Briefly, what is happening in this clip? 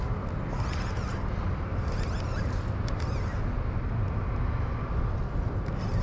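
A steady low rumbling noise throughout.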